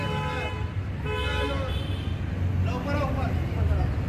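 A vehicle horn honks twice in street traffic, a blast of about a second and then a shorter one, over the steady low rumble of engines. A voice is heard near the end.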